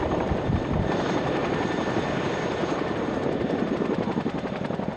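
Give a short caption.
Boeing CH-47 Chinook tandem-rotor helicopter: the rotors thud rhythmically over a steady high turbine whine.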